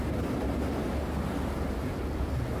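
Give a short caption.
Wind buffeting the microphone over the steady wash of sea waves, swelling a little now and then.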